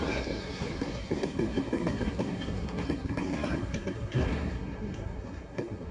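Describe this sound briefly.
A freight train's cars, tank cars nearest, rolling slowly through a rail yard: a steady rumble of wheels on rail with clicks over joints and a few sharp metallic clanks spread through.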